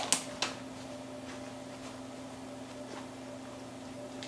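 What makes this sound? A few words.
tater tots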